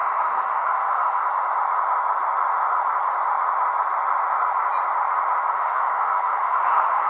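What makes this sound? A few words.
model train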